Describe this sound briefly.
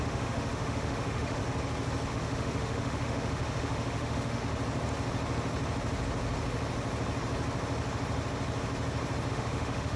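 Large mobile crane's diesel engine running steadily while it carries a heavy lift.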